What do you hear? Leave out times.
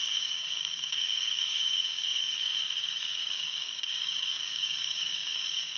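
Stick-welding arc burning on an Eagle 614 manganese buildup electrode.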